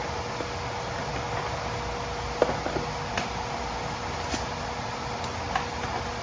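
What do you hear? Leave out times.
Scattered light clicks and taps of hands and tools working at a car's front-seat mounting bolts, at uneven intervals and not a steady ratcheting. Under them is a steady hum with a faint constant tone.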